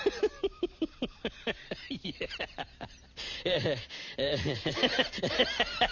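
Laughter: a rapid run of short ha-ha pulses, each falling in pitch, turning louder and breathier with a hissing wheeze about three and a half seconds in.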